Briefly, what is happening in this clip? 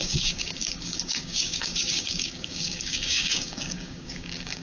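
An Akoya oyster being opened and its pearl dug out of the flesh.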